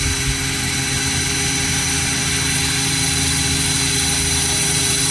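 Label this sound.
model helicopter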